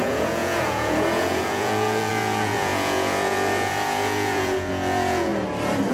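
Ford Mustang's 5.0 Coyote V8 revving up quickly and held at high revs for about five seconds, as in a burnout, then dropping off near the end.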